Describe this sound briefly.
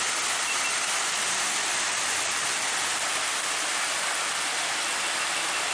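Small waterfall cascading down stepped rock ledges: a steady, even rush of falling and splashing water.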